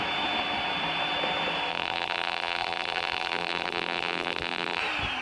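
Chainsaw running at high speed, cutting into the ash trunk. Its pitch steps up a little about one and a half seconds in and falls away near the end as it slows.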